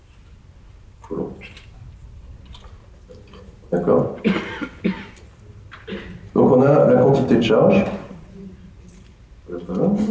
Centre, Ottignies-Louvain-la-Neuve, Belgique - A course of electricity
In the very big Agora auditoire, a course of electricity. In first, a pause, and after, the course.
Ottignies-Louvain-la-Neuve, Belgium, March 2016